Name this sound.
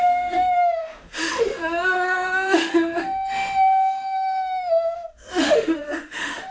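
woman crying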